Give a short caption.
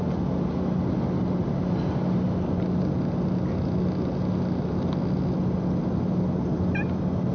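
A steady low mechanical hum at an even level.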